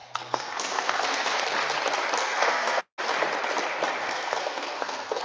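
Audience applauding: a dense patter of many hands clapping, broken by a split-second dropout about three seconds in and dying away near the end.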